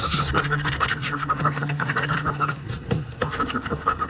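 A coin scraping the scratch-off coating from a lottery scratcher ticket in quick, repeated strokes.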